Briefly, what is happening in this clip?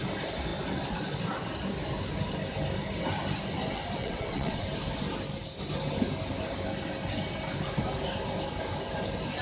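Steady factory machinery noise around a high-frequency PVC welding machine.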